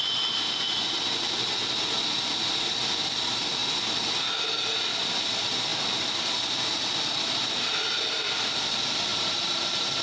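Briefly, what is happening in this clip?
Glass-jar bottling line running: slat conveyor and feed table carrying empty glass jars into a bottle cleaner.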